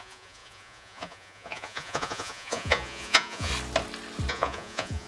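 Wooden spatula stirring chicken pieces in a stainless steel pot, scraping and knocking against the metal, over a light sizzle of oil. From about two and a half seconds in, a repeating low tone sounds along with the knocks.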